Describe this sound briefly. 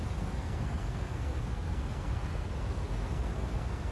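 Steady rush of wind on the microphone over the low rumble of a ferry underway, with the churn of its wake; no change or distinct event throughout.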